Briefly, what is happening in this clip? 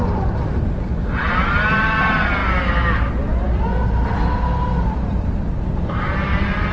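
Electric motor whine of an automated guided vehicle, over a steady low hum.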